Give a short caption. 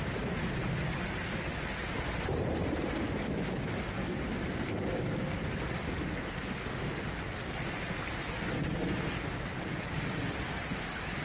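Heavy rain pouring steadily on a thatched roof, with about five low rolls of thunder swelling up and fading across the stretch.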